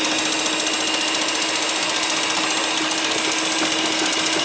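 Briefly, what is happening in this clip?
Electric hand mixer motor running at a steady high speed, its beaters fitted with coloured pencils that scrape and rattle against paper.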